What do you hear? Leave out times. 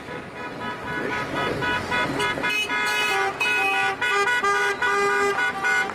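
Many car horns honking together from a slow motorcade, overlapping into a loud, chord-like blare.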